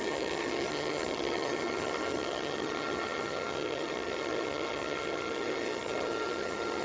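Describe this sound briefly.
Miele Scout RX2 robot vacuum cleaner running steadily as it sweeps a tiled floor, its side brushes turning: an even whirr with several steady whining tones held throughout.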